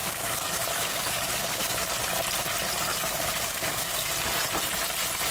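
Hot oil in an electric deep fryer sizzling and bubbling steadily as breaded fish fillets fry in it.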